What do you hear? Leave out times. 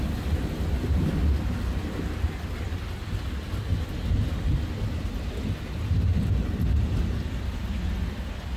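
Thunder rolling over steady rain.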